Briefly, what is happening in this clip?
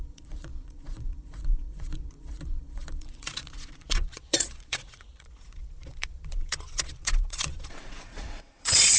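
Olfa scoring knife drawn along aluminium sheet against a steel straightedge: short scratchy strokes, spaced irregularly.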